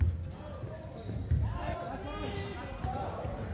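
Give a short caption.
Basketball bouncing on a hardwood gym floor in repeated thuds, amid the steady chatter of players and spectators in a large hall.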